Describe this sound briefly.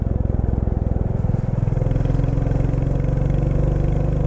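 Royal Enfield Classic 350's single-cylinder engine and exhaust thumping while riding. The pitch climbs in several pulls and drops back between them.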